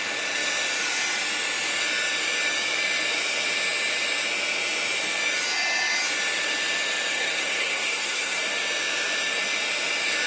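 Handheld craft heat tool running steadily, its fan blowing hot air with a steady whine over it to dry wet watercolour-marker paper; it cuts off at the very end.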